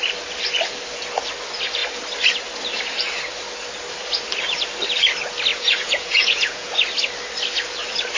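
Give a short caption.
Birds chirping, with many short calls coming irregularly and overlapping throughout, over a faint steady hum.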